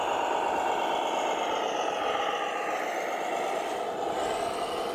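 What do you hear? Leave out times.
Scale RC trucks crawling along under load, a steady whine of motors and gears that drifts up and down in pitch with the throttle.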